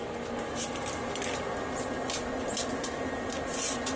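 Soft, scattered crinkles and rustles of aluminum foil and gloved hands as a smoked turkey breast is pulled out of its mesh netting, the most noticeable crackle a little before the end.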